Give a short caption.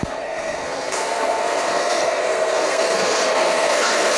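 Sack-making machines in a woven-bag factory running.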